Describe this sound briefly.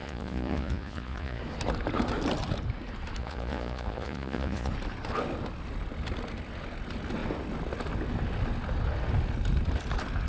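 Mountain bike riding a dirt trail: wind buffeting the GoPro's microphone over the rolling tyres, with frequent short clatters as the bike rattles over bumps.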